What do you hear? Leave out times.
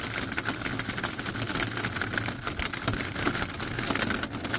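Steady rush of airflow over a glider's canopy and fuselage in flight, with precipitation striking the canopy as many rapid ticks.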